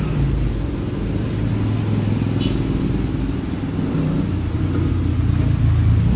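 Low, steady engine rumble of motor vehicles, a little louder near the end.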